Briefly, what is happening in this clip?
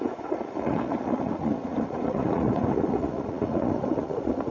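Close thunder.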